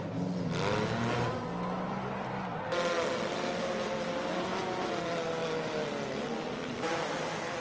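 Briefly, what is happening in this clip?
Demolition derby cars' engines revving hard, their pitch rising and falling as they ram each other on dirt, with a few loud crash impacts of car bodies colliding. The sound jumps abruptly several times between heats.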